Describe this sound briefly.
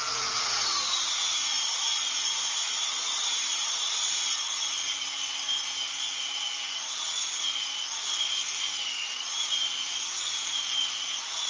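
Angle grinder fitted with a 120-grit velcro sanding disc, running against a jujube-wood slab: a high motor whine over the rasp of abrasive on wood. The pitch wavers throughout.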